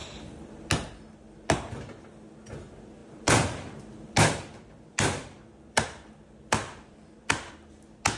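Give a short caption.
A hatchet chopping into a sheep's head on a wooden butcher's block.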